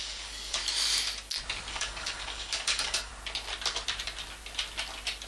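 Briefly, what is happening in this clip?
Typing on a computer keyboard: a steady run of quick key clicks with a few louder keystrokes, over a low steady hum.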